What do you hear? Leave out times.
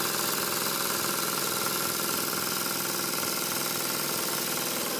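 Homemade single-cylinder steam engine running fast at full throttle, with a steady hiss of steam escaping around it.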